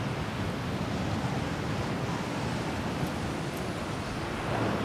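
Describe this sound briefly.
Rushing noise of wind and sea, swelling and easing in slow waves.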